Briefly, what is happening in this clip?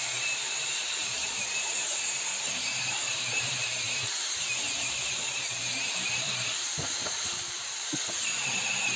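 Angle grinder fitted with a sanding disc on a backing pad, running steadily with a constant motor whine while sanding a wooden cutting board.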